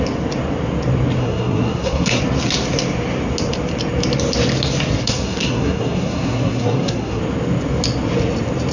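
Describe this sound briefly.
Small hard-plastic toy parts clicking and tapping now and then as a Kinder Joy dinosaur figure is handled and snapped together, over a faint steady low hum.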